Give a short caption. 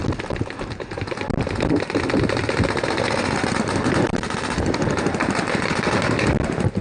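Paintball markers firing.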